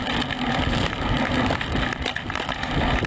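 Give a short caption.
Wind rushing and buffeting over the microphone of a camera mounted on a racing bicycle moving at about 20 to 25 mph.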